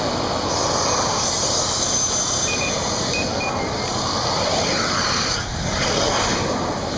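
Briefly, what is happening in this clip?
A dry chemical fire extinguisher discharging with a hiss onto a large fire burning in a steel trough, over the steady rushing noise of the flames.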